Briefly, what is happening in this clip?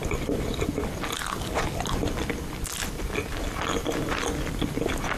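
Close-miked chewing and crunching of Napoleon cake, its thin brittle pastry layers with custard cream, in a dense run of small crackly bites and wet mouth sounds.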